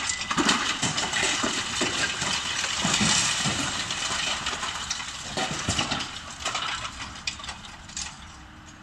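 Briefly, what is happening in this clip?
Long-reach demolition excavator's jaws breaking up the concrete top floor of a building.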